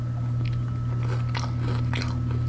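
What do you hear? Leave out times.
Scattered small crisp crackles of a KitKat wafer being picked apart and chewed, over a steady low hum.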